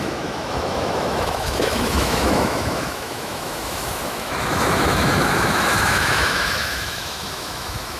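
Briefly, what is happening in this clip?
Small waves breaking and washing up a sandy beach, a steady surging hiss that swells and ebbs, with wind buffeting the microphone.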